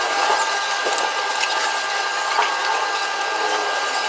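Corrugated cardboard being handled and pressed into place: soft rustling with a few small ticks and one sharper click about two and a half seconds in, over a faint steady high tone.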